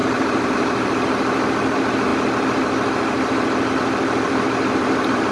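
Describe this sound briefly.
Turbocharged diesel engine running steadily at a constant speed, an even hum with no change in pitch or level.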